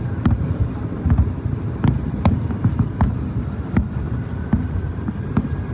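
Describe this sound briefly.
Aerial fireworks shells bursting.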